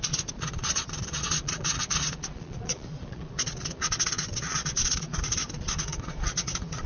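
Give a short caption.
Felt-tip marker rubbing back and forth across paper in repeated colouring strokes, a dry scratchy hiss broken by short pauses as the tip lifts. A faint steady low hum runs underneath.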